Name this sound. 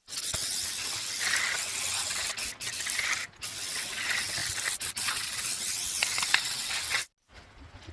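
spray can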